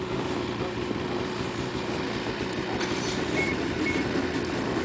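Snowmobile engines idling with a steady, even running sound.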